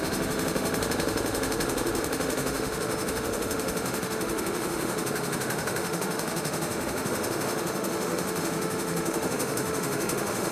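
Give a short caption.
Electric sewing machine running at speed, its needle stitching through fabric in a rapid, even clatter.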